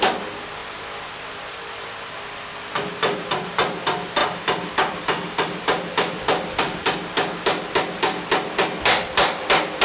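Ball-peen hammer tapping sheet metal to bend its edge over, each strike with a short metallic ring. One strike comes just after the start, then a pause of about two and a half seconds, then steady strikes about three a second.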